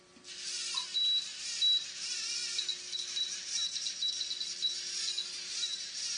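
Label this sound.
robot motor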